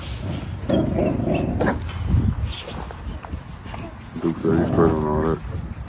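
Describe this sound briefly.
XL American Bully puppies growling and grunting as they play-fight and tug at each other.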